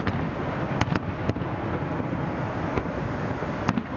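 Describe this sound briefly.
Aerial fireworks shells bursting in quick succession: a dense barrage of sharp bangs over a continuous rumble of booms and crackle.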